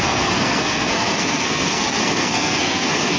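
Fast-flowing mountain river rushing over rocks, a steady rushing noise with no breaks.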